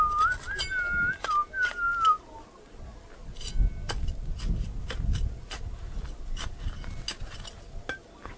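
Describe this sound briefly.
A metal hand trowel digging into stony soil, with repeated sharp clinks and scrapes as the blade strikes rocks and gravel.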